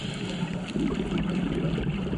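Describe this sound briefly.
Scuba diver breathing through a regulator underwater.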